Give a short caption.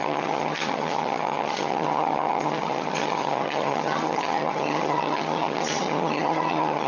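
Running sound inside a JR Kyushu 303 series electric train's motor car (Hitachi IGBT VVVF drive) under way: a continuous rumble with steady motor tones and wheels clicking irregularly over the rails.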